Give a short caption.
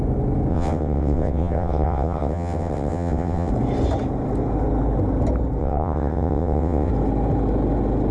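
A small engine on a bowfishing boat running steadily at constant speed, giving a loud, even hum.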